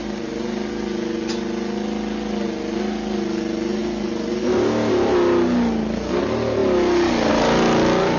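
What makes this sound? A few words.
motorcycle engine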